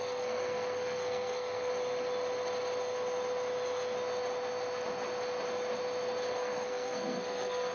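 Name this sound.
electric motor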